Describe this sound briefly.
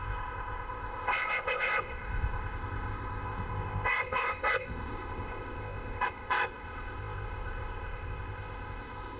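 Car horns honking in short toots from cars driving past in a convoy.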